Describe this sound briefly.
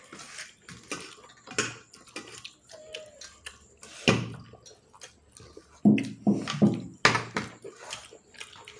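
Fingers mixing and scooping rice and curry on a steel plate: wet squishing with many small clicks of fingers and food against the metal, together with chewing and mouth sounds.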